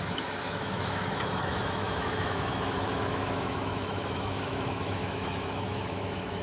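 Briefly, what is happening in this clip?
Rice combine harvester's diesel engine running steadily while harvesting.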